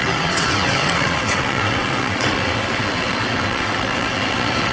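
Kone EcoDisc gearless traction lift running in its glass shaft after being called: a steady mechanical hum with a few faint clicks in the first couple of seconds.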